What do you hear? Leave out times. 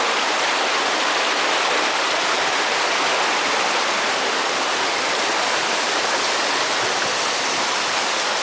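Steady rush of river water cascading over boulders into a rock pool, a small waterfall.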